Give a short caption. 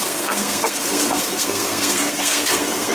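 Sliced garlic sizzling in shallow hot oil in a nonstick pan: a steady hiss with scattered small pops and clicks.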